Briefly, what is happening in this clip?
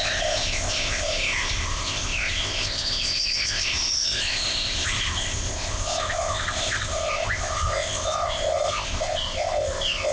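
Outdoor birdsong ambience: many birds chirping, whistling and trilling over one another above a steady low rumble.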